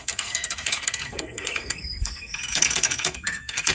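Steel ramrod clinking and tapping in the barrel of a .58 calibre rifle musket as a Minié ball is rammed down onto the powder: a run of sharp metallic clicks and knocks, loudest near the end.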